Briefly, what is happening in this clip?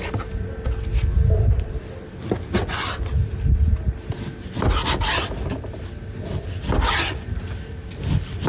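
Lamb being cut with a knife on a wooden board.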